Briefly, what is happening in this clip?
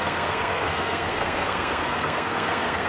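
Heavy diesel construction machinery running steadily together: a Cat 963 track loader and a crawler-mounted drilling rig.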